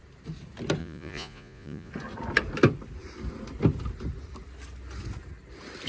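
Rear liftgate of a Chevrolet SUV being unlatched and swung open by hand: a string of separate clicks and knocks, the sharpest about three seconds in.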